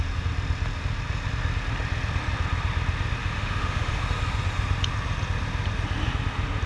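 Yamaha V Star 1300's V-twin engine idling steadily with the bike at a standstill, with cars passing across in front.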